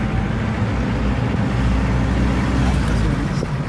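Steady low rumble of a car driving, heard from inside the cabin, with faint voices over it. A sharp click comes at the very end.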